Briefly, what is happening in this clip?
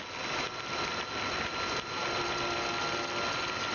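Radio-controlled truck driving on asphalt, heard from a camera mounted on it.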